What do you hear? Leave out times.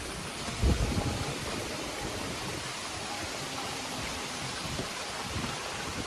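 Thousands of hybrid magur catfish thrashing and splashing at the water surface in a feeding frenzy: a steady rushing, hissing water noise.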